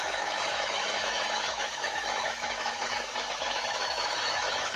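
IFB front-load washing machine motor, a brushed motor with field winding and carbon brushes, running at full speed on direct mains with a steady, dense rattling noise. It is sparking heavily at the armature, a sign that the motor is faulty.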